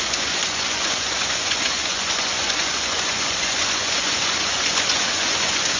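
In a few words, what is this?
rain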